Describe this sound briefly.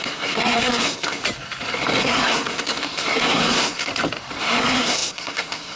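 Sewer inspection camera's push cable being pulled back through the line and taken up on its reel, an irregular mechanical rattle with many sharp clicks.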